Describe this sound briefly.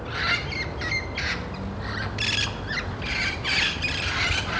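A flock of wild parrots squawking: harsh, loud calls one after another, some overlapping, all the way through.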